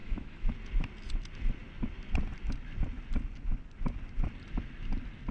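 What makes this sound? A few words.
footsteps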